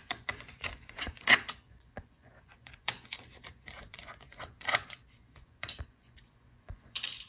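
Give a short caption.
Irregular small clicks and ticks of a precision screwdriver turning out the screws that hold a laptop's heatsink and cooling fan, with the light clatter of small metal and plastic parts being handled.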